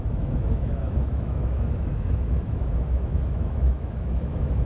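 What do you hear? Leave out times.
Kawasaki-built Hong Kong Light Rail car running along the track, heard from inside the car: a steady low rumble of wheels on rail.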